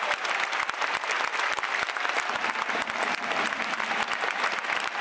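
Large stadium crowd applauding: dense, steady clapping.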